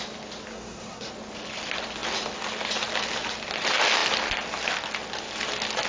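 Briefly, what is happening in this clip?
Plastic tea-bag wrappers crinkling and rustling as a cat rolls and squirms on them in a wicker basket. The crackling comes in irregular spells.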